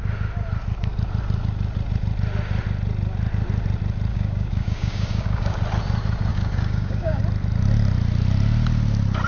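Motorcycle engine running at low revs, a steady low rumble that swells a little near the end.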